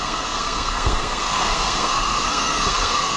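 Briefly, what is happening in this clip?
Ocean surf breaking and washing up a sandy beach, a steady hiss, with light wind on the microphone.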